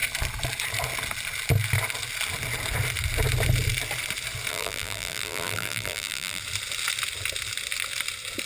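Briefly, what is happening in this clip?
Underwater sound from a camera in its housing on a spearfishing dive: a steady water hiss, with low rumbles and knocks from the diver's movements.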